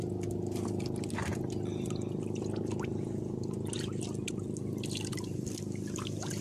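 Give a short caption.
Sea water sloshing and lapping against the hull of a small outrigger boat.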